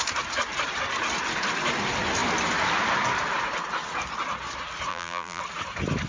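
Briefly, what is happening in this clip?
A pack of leashed dogs on a walk, panting, with scattered small clicks and clinks throughout.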